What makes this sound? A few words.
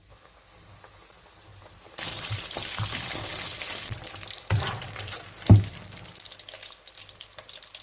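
deep frying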